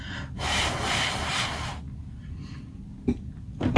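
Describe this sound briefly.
Small knocks of nail supplies being handled on a table.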